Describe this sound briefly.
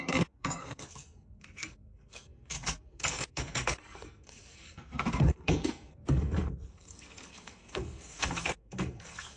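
Kitchen handling noise.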